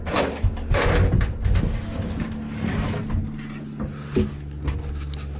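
A person climbing a fibreglass ladder with metal rungs: knocks and creaks of feet and hands on the rungs, with a loud knock at the start and a rustling burst about a second in. A steady low hum runs underneath.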